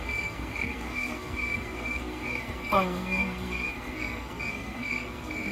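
Steady insect chirping, a high pulsed chirp repeating about three times a second, with a short voice sound about halfway through.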